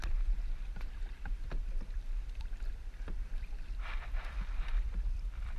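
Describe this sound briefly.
Canoe paddle strokes in calm water.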